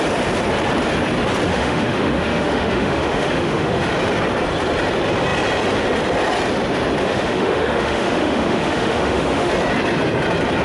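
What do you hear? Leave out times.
A Canadian Pacific freight train of covered grain hopper cars rolling past close by. The wheels rumble and rattle on the rails in a steady, unbroken run.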